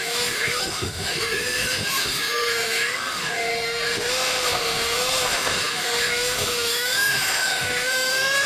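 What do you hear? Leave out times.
Thunder Tiger Titan X50 electric RC helicopter flying 3D aerobatics: a steady rotor and motor whine whose pitch swings up and down again and again as it flips and passes.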